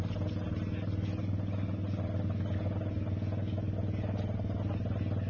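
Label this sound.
ATV engine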